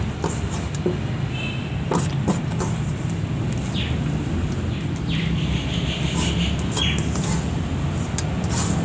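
Outdoor background: a steady low hum with faint bird chirps and a few sharp clicks, the loudest about two seconds in.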